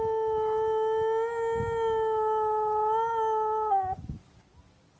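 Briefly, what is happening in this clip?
Siberian husky howling: a brief rising yelp.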